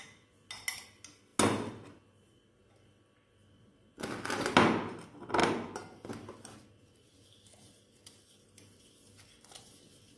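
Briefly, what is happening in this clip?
Metal spoon clinking and scraping against a glass bowl as instant-noodle seasoning and oil are stirred together.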